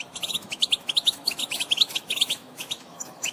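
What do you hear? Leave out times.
European goldfinch singing.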